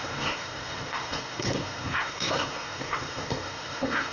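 Metal fork clinking and scraping against a white ceramic bowl while a vegetable salad is tossed: irregular light clicks, the sharpest about a second in.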